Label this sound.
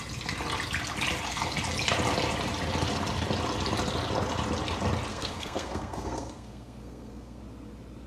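pouring water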